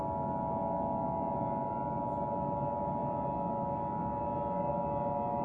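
Emergency Alert System attention signal: the steady, harsh two-tone alert held without a break, over a steady lower background drone.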